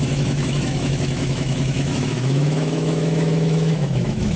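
Drift car's engine running at a fast idle, then revved up a little about two and a half seconds in, held for over a second, and dropping back near the end.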